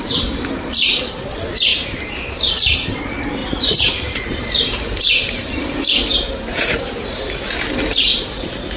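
A bird calling over and over, a short falling chirp about once a second.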